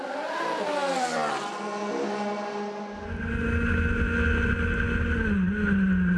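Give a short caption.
Racing go-kart engine at high revs, recorded onboard.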